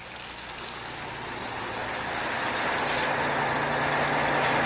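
Street traffic noise: a heavy vehicle's engine running with a steady low hum under a rushing noise that grows louder. A thin high whine fades out about three seconds in.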